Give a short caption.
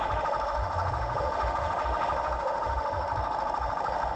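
Convoy siren blaring with a steady, barely wavering tone, over crowd voices and traffic rumble.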